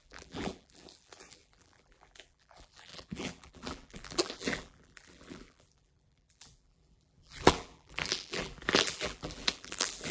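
Hands squeezing and pressing a lump of glossy green slime, giving irregular wet squelches, crackles and little air pops. It pauses briefly about six seconds in, then resumes with a sharp loud pop and a quick run of pops.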